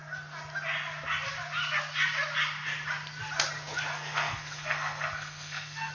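Hunting dogs barking and baying without a break, several voices overlapping, with a steady low hum underneath. A single sharp click a little over halfway through is the loudest moment.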